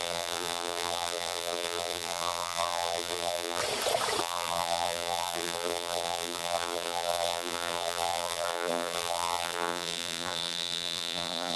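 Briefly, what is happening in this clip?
Water sloshing and trickling as hands grope through a shallow, muddy streambed for freshwater shellfish.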